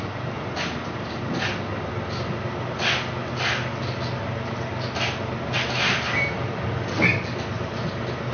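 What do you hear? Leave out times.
Scania truck's diesel engine running steadily at low revs while the trailer is slowly reversed into a loading dock, with a dozen or so short, sharp high-pitched sounds at irregular intervals over the top.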